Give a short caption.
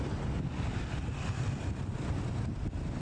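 A small motorcycle engine running steadily while riding along a street, with the noise of surrounding scooters and cars.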